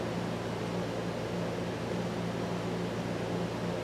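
Steady fan-like machinery hum, with a constant low drone and no separate knocks or clicks.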